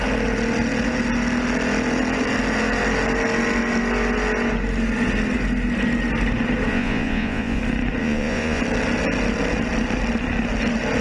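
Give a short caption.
Onboard sound of a racing modified's engine at race speed, its note rising and falling over and over through the laps, with wind rush over the car.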